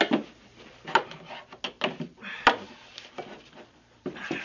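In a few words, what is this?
kitchen timer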